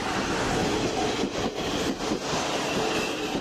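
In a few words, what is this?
level crossing bell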